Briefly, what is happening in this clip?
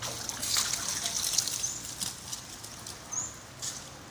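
Water splashing and sloshing in a small water-filled basin as young macaques swim and clamber in it, in two irregular spells of splashes.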